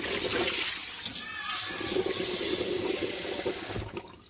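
Kitchen tap running into a hammered metal saucepan as it is rinsed out, the stream drumming and splashing in the pan. The water cuts off about four seconds in when the tap is shut.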